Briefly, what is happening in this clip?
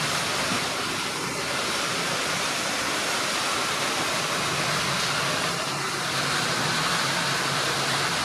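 Steady rushing noise like running water.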